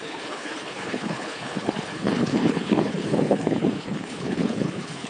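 Wind buffeting and riding noise on the camera of a moving bicycle, an irregular rumble that builds about a second in and is loudest through the middle seconds before easing near the end.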